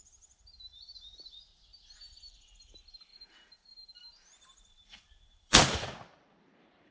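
A single loud rifle shot about five and a half seconds in, its report trailing off quickly in an echo. Small birds chirp and sing before it.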